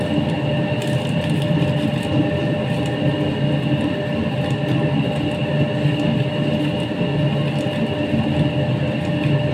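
A steady machine hum: a low rumble with several constant whining tones above it, unchanging throughout.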